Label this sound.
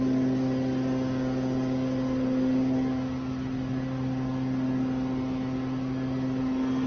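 hum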